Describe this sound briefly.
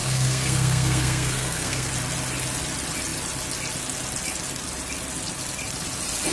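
Vegetable fritter batter sizzling vigorously in a wok of hot deep-frying oil, a dense, steady hiss with a low hum underneath.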